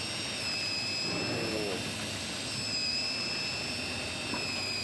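Steady engine noise of a fishing boat: a continuous rumble carrying two high whining tones that shift slightly in pitch now and then.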